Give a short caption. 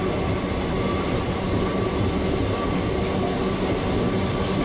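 Iron ore freight train's steel gondola wagons rolling past on a curve: a steady rumble and clatter of wheels on the rails, with high wheel squeal coming and going over it.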